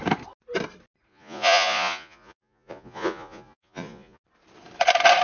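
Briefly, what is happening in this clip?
Handling of packaged snacks and clear plastic storage bins: wrappers and pouches rustling and knocking as they are dropped in, in a string of short separate bursts and knocks.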